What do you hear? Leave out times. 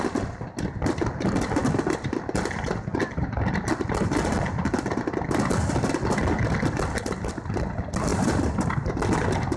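Fireworks display: many aerial shells bursting in quick succession.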